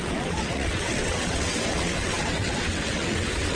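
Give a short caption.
Ocean surf washing onto the beach, a steady rushing noise, with wind buffeting the microphone in low rumbling gusts.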